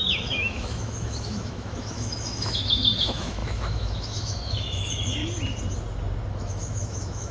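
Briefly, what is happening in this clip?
Birds chirping and calling.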